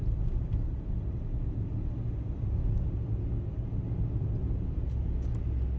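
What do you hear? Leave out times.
A car driving on city streets, heard from inside the cabin: a steady low rumble of engine and tyres.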